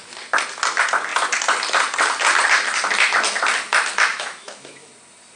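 Small audience clapping in a small room, starting about half a second in and dying away about four and a half seconds in.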